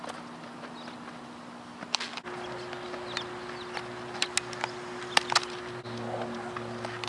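Sharp pops and cracks from an infield ground-ball drill: a baseball being hit and smacking into a leather glove, with cleats scuffing on the dirt infield. The loudest pops come about two-thirds of the way in, and a steady low hum starts about two and a half seconds in.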